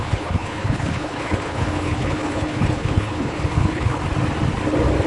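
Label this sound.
machine hum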